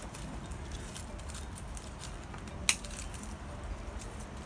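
Pruning shears snipping twigs and leaves on a beech bonsai: a few short, sharp clicks, the loudest about two and a half seconds in, over a low steady rumble.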